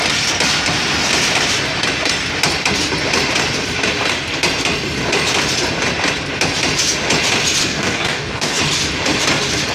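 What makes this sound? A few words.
passenger train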